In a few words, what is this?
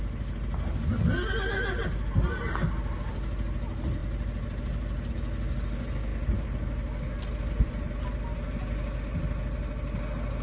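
horse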